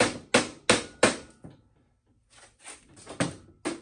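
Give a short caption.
Repeated hammer blows on a Honda XL70's front fork tubes and triple clamp, driving at forks that are stuck and not moving. A few spaced strikes come first.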